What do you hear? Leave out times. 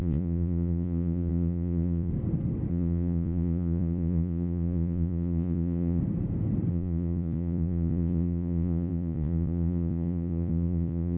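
Steady cabin noise of a Boeing 737-800 in flight: an even, low drone of airflow and engines.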